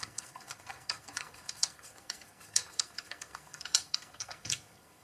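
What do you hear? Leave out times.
Irregular small clicks and taps of metal parts and screws being handled and fitted on the boom of a full-metal RC excavator.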